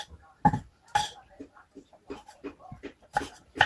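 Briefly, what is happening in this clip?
Knife chopping on a cutting board.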